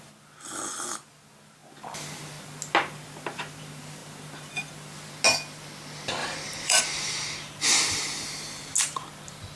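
Steak knife and fork clinking and scraping against a ceramic bowl while cutting bacon: a handful of sharp clinks, the loudest about six and a half seconds in. A person breathes heavily twice, once about half a second in and again near the end.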